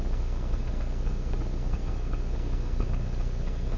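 Extra 300L's six-cylinder Lycoming engine running at low taxi power, a steady drone with hiss, heard from inside the cockpit.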